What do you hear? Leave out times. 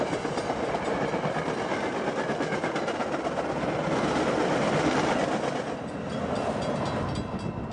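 MBTA Commuter Rail passenger coaches passing at speed.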